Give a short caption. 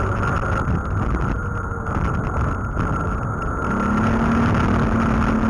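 Quad (ATV) engine running as it is ridden, heard from the riding quad with wind rushing over the microphone.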